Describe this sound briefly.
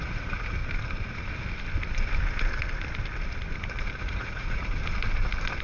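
Wind rumbling on a helmet-mounted GoPro's microphone during a mountain-bike descent, with tyre noise on a gravel track and scattered clicks and rattles from the bike.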